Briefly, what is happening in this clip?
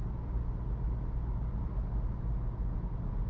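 Inside a car cruising on a highway.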